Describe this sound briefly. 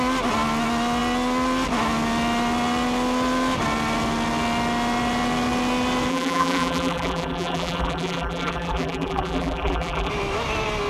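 Ferrari 333 SP's V12 racing engine at full throttle, heard onboard.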